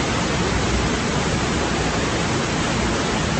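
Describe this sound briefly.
Shallow rocky stream rushing steadily over boulders and small cascades, a constant full hiss of running water.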